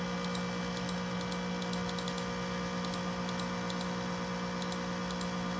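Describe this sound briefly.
Macintosh SE and its external 30 MB hard drive running with a loud, steady fan hum, which the owner believes is abnormal. Over it come irregular mouse-button clicks, often in quick bunches, as pixels are clicked in the desktop pattern editor.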